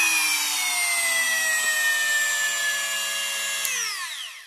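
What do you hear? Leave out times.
TacLife rotary tool running with no bit in the collet, a high motor whine.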